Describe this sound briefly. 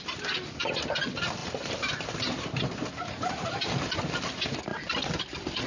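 Helmeted guineafowl and chickens squawking and cackling in alarm with repeated bursts of wing-flapping and scuffling, as they are chased and caught by hand.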